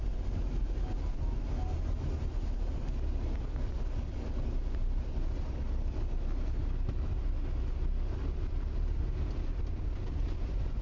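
Loud, steady noise inside a moving car's cabin in a heavy downpour: rain on the roof and windshield blended with the car's engine and road noise.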